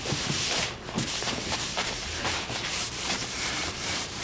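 Paste wax being rubbed over a shellac-finished wooden frame with a nylon pad and a shop towel: a steady run of quick scrubbing and wiping strokes.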